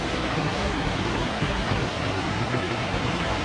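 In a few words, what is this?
waterfall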